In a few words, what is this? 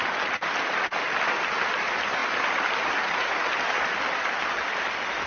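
applause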